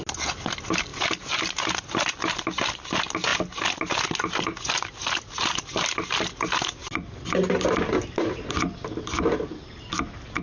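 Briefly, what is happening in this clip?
Bat carcasses being tossed by hand with salt and seasoning in an aluminium bowl: a dense run of clicks and rattles.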